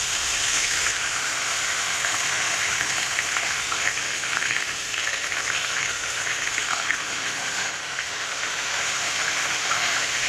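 Cumin seeds, dried red chillies and a bay leaf frying in hot oil in a kadhai: a steady sizzle with fine crackling, the tempering of whole spices at the start of a curry.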